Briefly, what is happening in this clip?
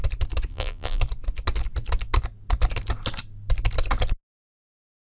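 Rapid, irregular clicking like keyboard typing over a low hum.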